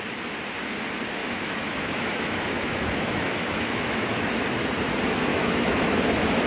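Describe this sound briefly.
Hurricane wind and driving rain rushing through trees as a steady loud hiss.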